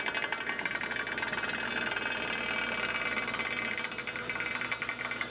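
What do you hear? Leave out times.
Trawl chains and gear clattering over a trawler's steel stern as the net is shot away, a dense metallic rattle over a steady mechanical whine.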